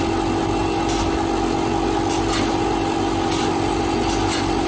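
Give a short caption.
Coconut-shell charcoal stick extruder running steadily: a loud, even machine drone with a strong steady hum, overlaid by many scattered sharp clicks and knocks.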